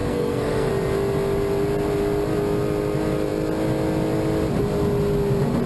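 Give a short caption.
Chevrolet C5 Corvette Z06's 5.7-litre LS6 V8 heard from inside the cabin under racing load.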